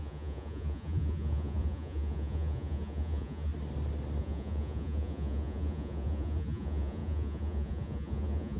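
Heavy unloading machinery running with a steady low rumble and a broad rushing noise over it, as iron ore is unloaded from a barge's hold.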